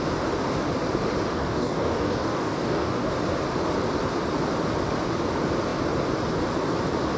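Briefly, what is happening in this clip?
Creek water rushing steadily, a loud, unbroken wash of noise.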